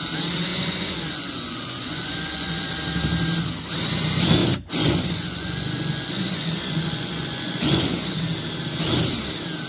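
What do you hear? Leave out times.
Power drill driving a self-drilling (tek) screw, its drill-bit point cutting through a metal square tube.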